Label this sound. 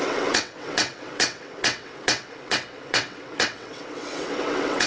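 hammer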